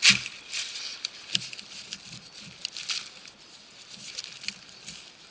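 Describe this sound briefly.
Serrated hand digging trowel scraping and crunching through soil and dry leaf litter in irregular strokes.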